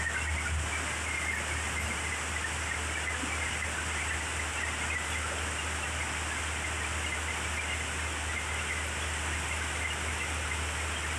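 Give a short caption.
Heavy rain falling steadily onto a paved, puddled courtyard, a continuous even hiss, with a steady low hum underneath.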